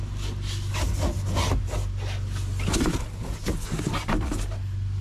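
A new package tray board scraping and bumping against the car's rear interior trim as it is forced up into place, a run of irregular scrapes and knocks; the tray is too big for the opening and binds.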